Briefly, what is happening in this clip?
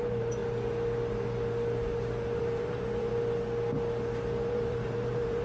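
A steady, unchanging single-pitched hum.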